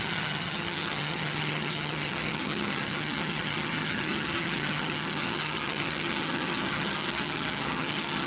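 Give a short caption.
Vintage Massey-Harris tractor engine running steadily under load, pulling a weight-transfer sled slowly down a dirt track.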